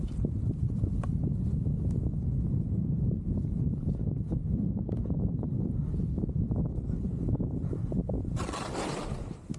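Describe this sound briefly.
Wind buffeting an action camera's microphone while skiing fast through powder, a dense flickering rumble with scattered small knocks.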